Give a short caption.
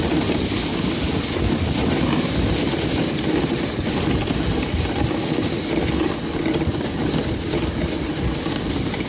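Dog sled gliding over snow: a steady scraping hiss from the runners, with small knocks and rattles from the sled.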